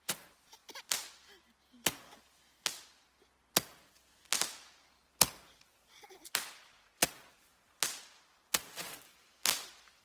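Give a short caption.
Roman-candle-type fireworks firing shot after shot.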